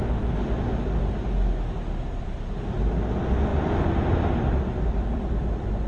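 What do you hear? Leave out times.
A 4x4 driving off-road on a rough riverbed and gravel track: a steady rumble of engine and tyres, with wind buffeting the hood-mounted microphone.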